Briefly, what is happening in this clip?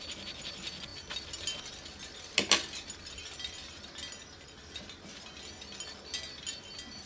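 Small metal needle file scraping in light strokes against a tiny metal finger-bike frame part.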